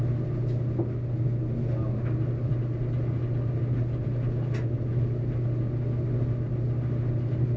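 Steady, unbroken low hum like a motor or fan running, with a few faint ticks over it.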